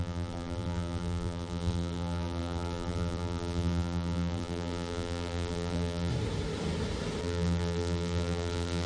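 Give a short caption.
Off-road prototype buggy engines running hard and revving up and down as they ford a shallow river, over a hiss of churned water.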